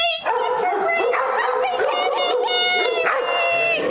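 Puppy whining: a high, wavering whine in the first half second, then louder overlapping whimpers and short yips.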